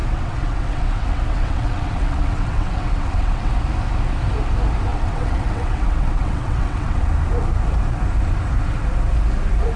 all the mornings of the ... - jan 24 2013 thu
24 January 2013, 08:24